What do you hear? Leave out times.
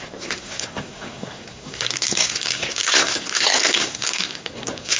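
Foil wrappers of 2022-23 Panini Select basketball card packs being torn open and crinkled in the hands, in repeated bursts of crackling with short quieter pauses between.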